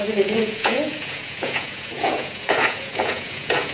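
Steel spatula stirring and scraping raw rice grains as they fry in an oiled pan: a steady sizzle, with a scrape stroke about every half second.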